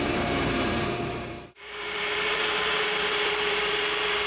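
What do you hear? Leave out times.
Table saw running as a 3/4-inch maple board is ripped into strips.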